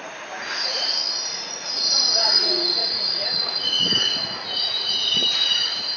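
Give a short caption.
Steel wheels of a passenger train squealing against the rails in several high, steady screeches.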